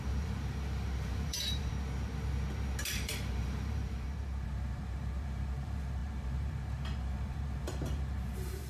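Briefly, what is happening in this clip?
Stainless-steel pot of sheep-trotter broth bubbling on the boil with a steady low rumble.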